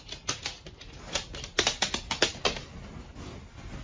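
A golden retriever's claws clicking on a wooden floor in quick, irregular taps as the dog walks about. The clicks are loudest and closest together in the middle and thin out near the end.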